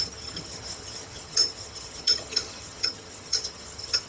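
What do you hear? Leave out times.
Sharp metallic clicks and taps, about a dozen and unevenly spaced, from hands and a screwdriver working the brass handle and trim plate of a Price Pfister shower valve.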